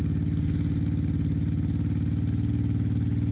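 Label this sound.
motorcycle engine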